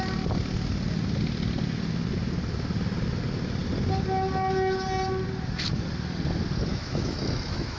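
Train horn sounding one steady note, a short blast that cuts off about half a second in and a longer blast of about a second and a half about four seconds in, over a steady low rumble.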